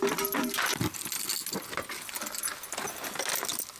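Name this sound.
leash clips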